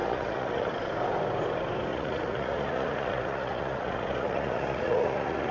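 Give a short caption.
Steady hubbub of a busy exhibition hall: many distant voices and movement blending into an even murmur, with no single sound standing out.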